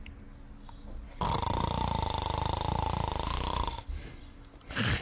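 A man snoring: one long, loud, rattling snore from about one and a half seconds in, then two shorter snoring breaths near the end.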